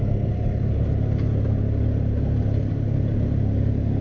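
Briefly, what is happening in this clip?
ATV engine running steadily at low speed while riding, with small rises and falls in pitch.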